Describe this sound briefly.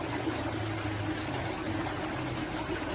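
Steady rush of flowing stream water, with a low rumble underneath that swells and fades.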